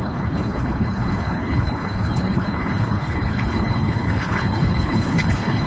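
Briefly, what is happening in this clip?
A Portland Streetcar tram running past on its rails.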